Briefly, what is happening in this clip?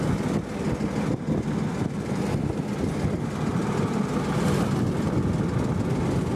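Small motorboat's engine running steadily under way, mixed with water rushing along the hull. A few brief gusts of wind hit the microphone.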